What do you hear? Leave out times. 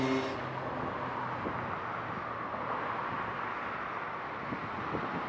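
Electric trains running past on the line. First a DB class 101 electric locomotive rolls by with a steady running noise and a whine.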